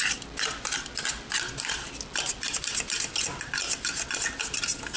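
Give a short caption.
Canned tuna being scraped and tapped out of its metal tin into a ceramic bowl.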